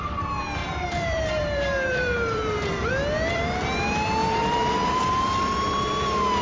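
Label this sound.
siren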